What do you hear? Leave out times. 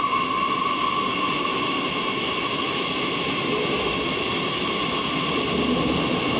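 A Madrid Metro train runs past along the platform. It gives a steady high whine of several tones over a rolling rumble.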